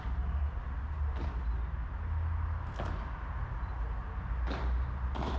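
Padel rally: a padel ball struck by rackets and bouncing on the court and glass, about five sharp, unevenly spaced knocks, the strongest near the end, over a steady low rumble.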